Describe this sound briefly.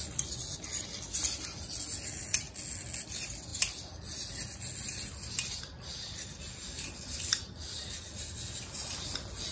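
Hobby servo motors of a small 8-servo biped robot whining as it walks.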